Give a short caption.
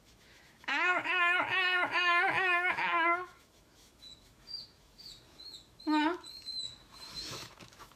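A pet animal calling again and again.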